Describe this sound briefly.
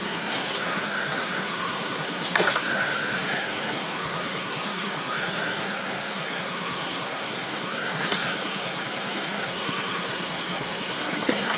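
Steady rush of flowing river water.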